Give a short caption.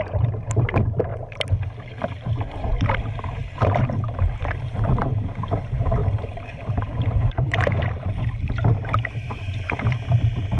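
Lake water splashing and sloshing over a GoPro mounted low on a kayak's bow as it dips in and out of the waves: many sharp splashes over a steady low rumble.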